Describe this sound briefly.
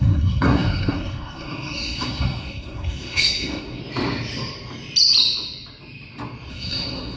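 Lovebird chattering steadily in high, scratchy twitters, broken several times by loud, sharp shrill calls.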